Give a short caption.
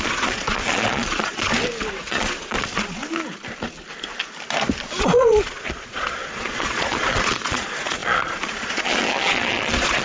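Electric mountain bike rattling and clattering over rocks and roots on a technical downhill, with a steady stream of sharp knocks from the frame, chain and suspension and tyres crunching over the dry trail.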